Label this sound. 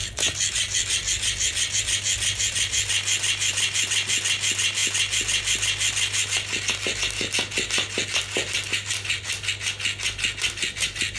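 toy motor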